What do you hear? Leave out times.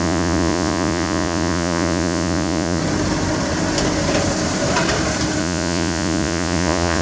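Diesel engines of a Komatsu PC200 excavator and a dump truck running steadily, with a few sharp knocks.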